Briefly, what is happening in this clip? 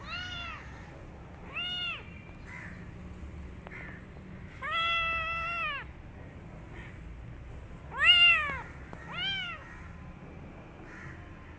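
Kitten meowing again and again.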